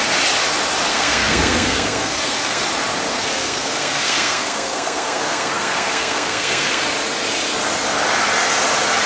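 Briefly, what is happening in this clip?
Prima Power Optimo five-axis laser cutting machine cutting a pressed sheet-steel part: a steady, loud hiss with a faint steady hum underneath.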